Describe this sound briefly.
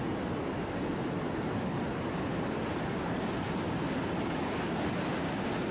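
Floodwater spilling over a lake's overflow weir.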